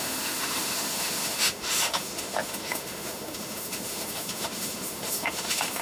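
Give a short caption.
SOYI pneumatic brad nailer shooting brads into MDF, heard as sharp single clacks at irregular intervals, mixed with knocks of loose MDF strips being handled.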